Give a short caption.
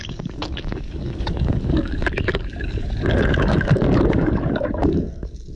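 Water noise on an underwater camera during a spearfishing dive: rushing and gurgling water with a couple of sharp knocks.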